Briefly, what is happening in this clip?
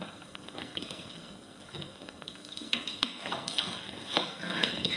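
Seven-week-old Soft Coated Wheaten Terrier puppies at play, making short puppy noises.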